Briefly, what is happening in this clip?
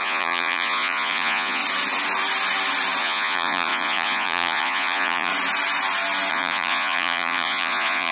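Homemade electric bar sawmill: an electric motor driving a chainsaw bar and chain, ripping lengthwise through a log. It runs steadily under load at an even, unchanging level.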